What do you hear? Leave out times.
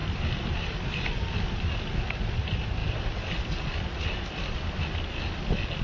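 Wind buffeting the microphone of a camera on a moving bicycle, a steady low rumble, with road and traffic noise underneath.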